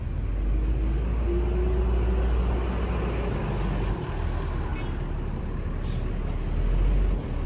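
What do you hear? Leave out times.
Tour bus diesel engine running close by: a loud, steady low rumble.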